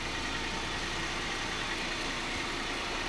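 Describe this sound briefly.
A Honda Civic's engine idling, a steady, even running sound that holds unchanged throughout.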